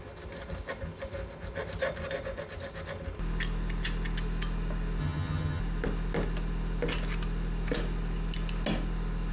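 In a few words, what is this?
metal file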